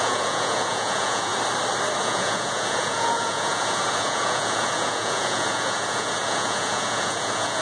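Steady wash of noise in an indoor swimming pool hall: splashing water and many distant voices blurred into one constant din.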